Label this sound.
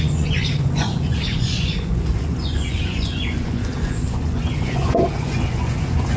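birds, simmering curry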